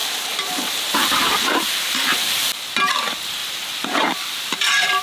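Chopped tomatoes sizzling in hot oil with fried shallots and green chillies in a large metal pot, as a long-handled metal ladle stirs and scrapes against the pot several times.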